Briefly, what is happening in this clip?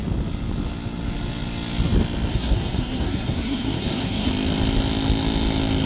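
Radio-controlled Cessna 182 model's O.S. 95 four-stroke glow engine and propeller running steadily on a fast taxi.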